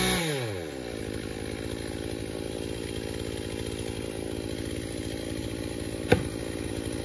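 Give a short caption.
Two-stroke chainsaw cutting timber at high revs, its engine note sagging and recovering as the chain loads up in the cut.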